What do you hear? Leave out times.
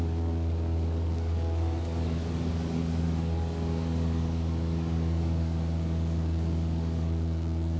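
Single-engine piston light airplane's engine and propeller droning steadily at climb power after takeoff, heard inside the cabin, with an even pitch throughout.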